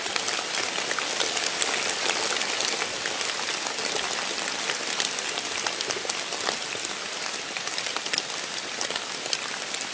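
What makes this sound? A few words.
rain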